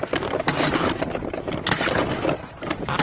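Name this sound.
handling noise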